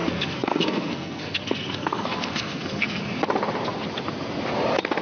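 Tennis point on a hard court: sharp racket strikes on the ball and ball bounces in an irregular rally rhythm, with a few short shoe squeaks, over steady background crowd noise.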